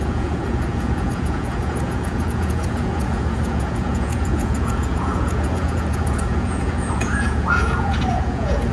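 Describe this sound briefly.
Grooming shears snipping repeatedly at a Scottish Terrier's head coat, heard as fine ticks over a steady background hum.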